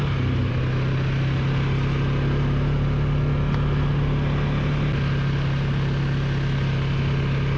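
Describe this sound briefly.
Polaris 570's single-cylinder engine running at a steady trail pace.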